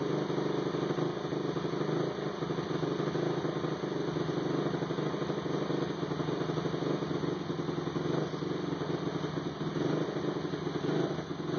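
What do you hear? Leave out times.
Honda TRX450R's single-cylinder four-stroke engine, freshly rebuilt to 501cc with a +3 mm stroker crank and big-bore kit, idling steadily on one of its first runs.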